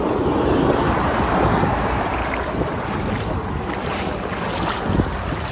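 Feet wading and sloshing through shallow water, with wind buffeting the microphone.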